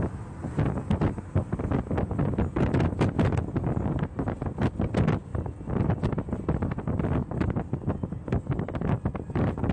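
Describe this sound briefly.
Wind buffeting the phone's microphone inside a moving car, over road noise and indistinct voices.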